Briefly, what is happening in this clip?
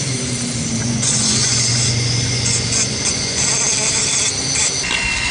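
Foredom flex-shaft rotary tool with a sanding drum, sanding a carved wooden fish body. Its high whine comes and goes in spurts as the drum works the wood, and it rises in pitch a couple of times.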